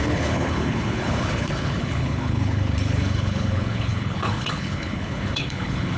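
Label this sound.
tongs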